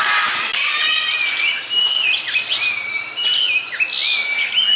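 A crowd of captive parrots and other aviary birds calling over one another: many overlapping short whistles, chirps and gliding calls coming from every direction.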